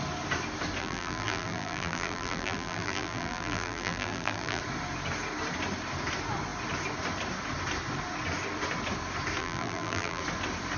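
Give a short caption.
Triangular nylon-mesh tea bag packing machine running: a steady, dense clatter of rapid clicks over an even hiss-like noise, with a faint steady tone.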